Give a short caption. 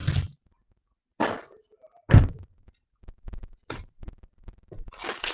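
Clear plastic shrink wrap crinkling and tearing as a sealed hockey card box is unwrapped, in several noisy stretches, with a few sharp knocks of the box and card packs set down on a table between them.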